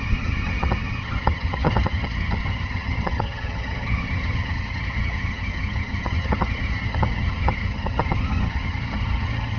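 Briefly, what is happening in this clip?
Triumph Tiger 800 XC's inline three-cylinder engine running at low speed off-road, the revs rising and falling.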